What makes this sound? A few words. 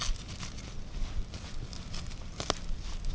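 campfire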